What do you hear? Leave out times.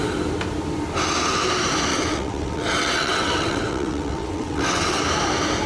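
Bhastrika pranayama (bellows breath): a man breathing forcefully in and out through the nose in a steady rhythm.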